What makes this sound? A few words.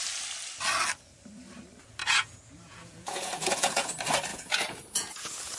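frying pan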